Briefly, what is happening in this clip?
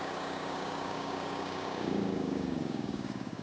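Champion 7500-watt portable generator's single-cylinder engine running steadily.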